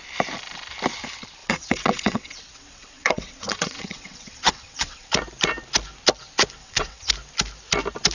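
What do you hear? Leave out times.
A knife chopping food on a wooden cutting board: a few scattered knocks.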